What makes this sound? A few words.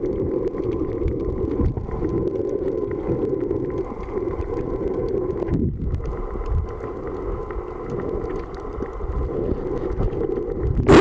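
underwater water noise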